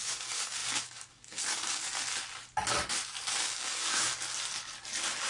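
Plastic mailer bag crinkling as it is handled and cut open, in a series of rustling strokes with a thump about two and a half seconds in.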